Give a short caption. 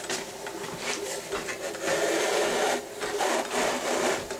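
Water-cooled Heinrici hot air engine running steadily, its crank and linkages making a soft rhythmic clatter and rubbing.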